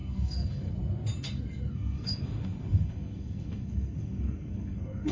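Steady low rumble of a Rhaetian Railway Bernina Express coach running along the track, heard from inside the carriage, with a few sharp clicks about a second in and again near the end.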